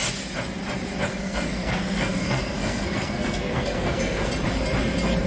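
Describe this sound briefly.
Nickel Plate Road 765, a 2-8-4 Berkshire steam locomotive, blows its chime whistle, several notes at once: a long blast, a short one.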